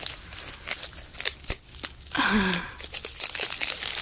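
Foil wrappers of sealed Pokémon booster packs crinkling and crackling as they are handled and shuffled by hand. A short voice sound falls in pitch about halfway through.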